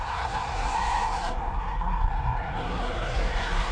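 Car tyres screeching in a skid over a low engine rumble. A steadier, higher-pitched squeal takes over about three seconds in.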